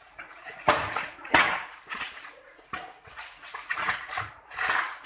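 Badminton rackets striking the shuttlecock during a rally, two sharp smacks close together about a second in, among other short noisy sounds from the court.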